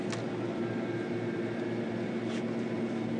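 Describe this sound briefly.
Interior of a JR Kyushu 305 series electric train's motor car: a steady mechanical hum with several held tones, and a few faint clicks.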